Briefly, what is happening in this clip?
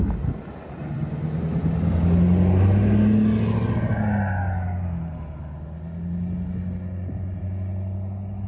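Pickup truck towing a loaded flatbed trailer, its engine running under load with the engine note stepping up and down several times.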